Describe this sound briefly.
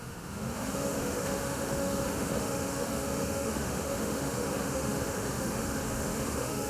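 Diesel engines of a Vögele Super 2100-3i asphalt paver and a tipper truck running while the truck tips its load into the paver's hopper.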